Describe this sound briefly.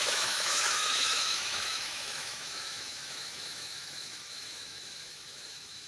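Radio-controlled model snowcats running on their tracks through snow: the whine of small electric drive motors and gearboxes, wavering with the throttle, over the churn of tracks and blade in the snow.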